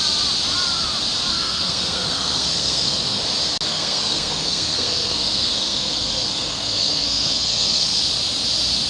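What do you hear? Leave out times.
A steady high insect chorus.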